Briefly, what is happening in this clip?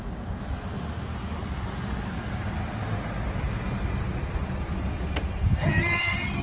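A car driving slowly up the street and pulling alongside, a low steady rumble mixed with wind on the microphone.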